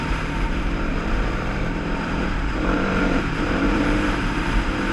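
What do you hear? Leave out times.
Yamaha YZ250F four-stroke single-cylinder dirt bike engine pulling hard under way.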